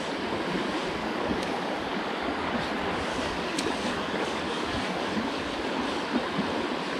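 Shallow river flowing over stones: a steady rush of moving water.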